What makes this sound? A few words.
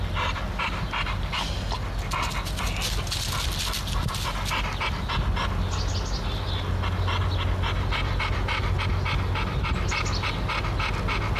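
dog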